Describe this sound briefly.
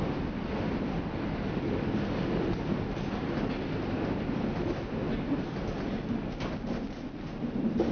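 Berlin U-Bahn F87 train heard from inside the car while running: a steady rumble of wheels and running gear on the track, with scattered clicks.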